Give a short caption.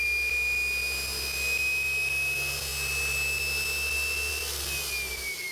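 SepEx starter-generator DC motor spinning up under its motor controller.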